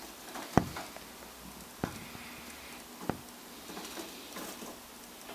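Small cage birds pecking and hopping on a seed-strewn floor: three sharp taps about a second and a quarter apart, with faint pattering and ticking between them.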